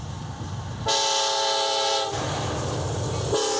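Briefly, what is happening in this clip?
Kansas City Southern diesel locomotive's air horn sounding for a grade crossing.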